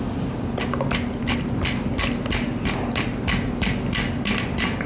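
Ice cubes knocking against the inside of a metal cocktail shaker as it is tipped and tapped to get the last eggnog out. The sharp clicks come about three a second from half a second in and grow louder towards the end.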